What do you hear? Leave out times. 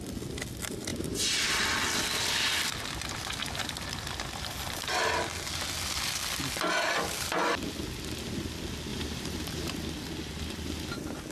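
Eggs frying on a Blackstone propane flat-top griddle, worked with a metal spatula.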